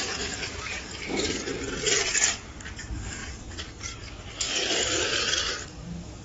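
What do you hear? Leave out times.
Small toy train engines pushed by hand along a hard floor, their wheels rattling and scraping in three short runs.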